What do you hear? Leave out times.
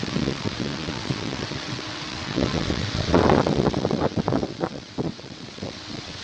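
Wind buffeting the microphone in irregular gusts, over a steady low hum that fades in and out, with faint voices now and then.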